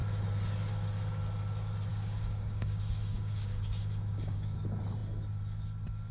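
John Deere 8100 tractor's six-cylinder diesel running steadily under load while pulling a disc harrow, with a few faint rattles. It grows slowly quieter as the tractor moves away.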